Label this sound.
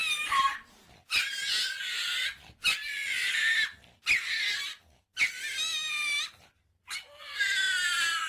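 dog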